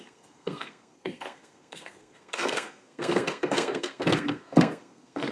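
Footsteps coming down a wooden staircase: an even tread at first, then louder, closer steps from about halfway through.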